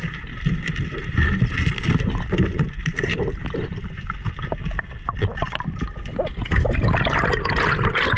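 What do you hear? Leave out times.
Underwater sound heard through a diver's camera: water swishing and gurgling.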